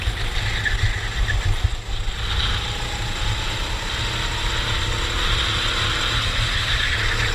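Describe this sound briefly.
Cadet racing kart's small engine at race pace, its pitch climbing and falling away again and again as it accelerates and slows for corners.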